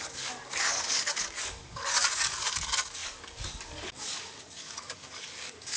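Steel mason's trowel scraping and smoothing wet concrete, in a series of scraping strokes, each about half a second to a second long.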